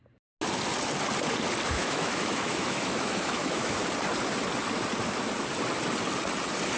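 Creek water rushing steadily, starting abruptly about half a second in after a brief near-silence.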